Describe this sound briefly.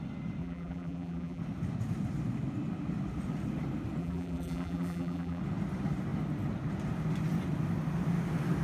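Electric light rail train approaching and running past underneath.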